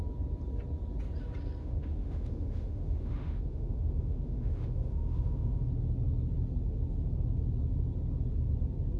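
Steady low rumble of indoor background noise, with a faint steady high tone that stops about five and a half seconds in and a few faint rustles in the first half.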